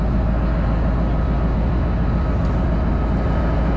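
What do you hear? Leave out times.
Norfolk Southern diesel locomotive running with a steady low rumble as it crawls slowly ahead at low throttle.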